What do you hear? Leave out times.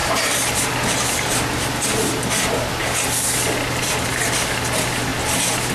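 Black marker pen writing on a paper sheet taped to a wall: a run of short, faint strokes as letters and lines are drawn.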